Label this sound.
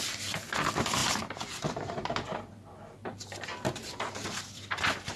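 paper pages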